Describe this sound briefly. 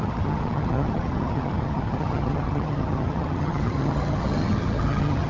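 City street traffic noise: cars passing, with a steady low rumble of road noise.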